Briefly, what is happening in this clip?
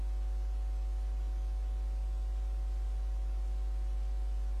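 Steady electrical hum: a strong low drone with several fainter steady higher tones above it, unchanging throughout, over faint hiss.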